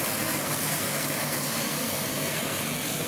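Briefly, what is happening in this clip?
A pack of dirt-track racing karts' small engines buzzing together at race speed. Their overlapping pitches waver up and down as the karts lift and accelerate through the turns.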